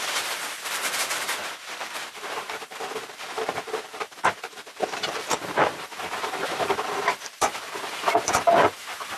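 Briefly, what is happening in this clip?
Steel bar clamps being loosened and lifted off a glued wooden panel, giving scattered sharp clicks and clanks as they are released and set down, with plastic sheeting rustling in between.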